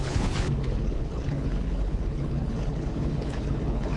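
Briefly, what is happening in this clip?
Sea-Doo Fish Pro 170 jet ski's Rotax three-cylinder engine running steadily under way, with water spray hissing and wind on the microphone.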